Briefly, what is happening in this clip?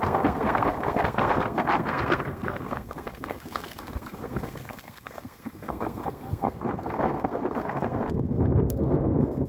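Wind rushing over the microphone as a mountain bike rides a rough gravel road, mixed with the rumble of its tyres on loose stones.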